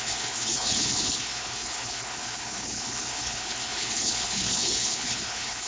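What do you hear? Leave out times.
Gravity-feed air spray gun hissing steadily as it sprays paint onto a truck tailgate.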